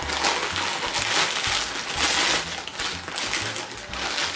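White plastic bag crinkling and rustling in irregular bursts as it is handled and searched through for contents.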